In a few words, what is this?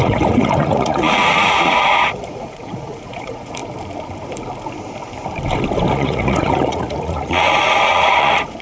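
scuba regulator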